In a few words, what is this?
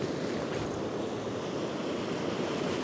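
ocean waves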